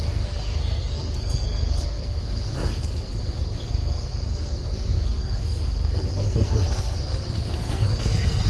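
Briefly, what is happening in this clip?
Forest ambience: a steady high-pitched insect drone over a low rumble.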